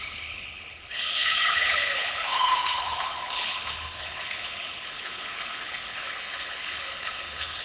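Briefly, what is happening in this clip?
Players' shouts as a badminton rally ends.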